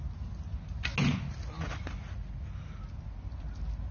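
A bow shot: one sharp snap of the bowstring releasing an arrow, a little over a second in.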